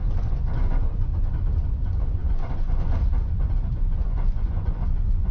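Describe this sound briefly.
Ride noise inside a moving 2010 IC FE300 school bus with a MaxxForce DT diesel: a steady, loud, low engine and road rumble, with short knocks and rattles from the body and seats now and then.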